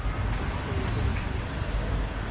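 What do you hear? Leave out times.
A BMW i8 sports car rolling slowly close by with a low, steady rumble, and people talking faintly in the background.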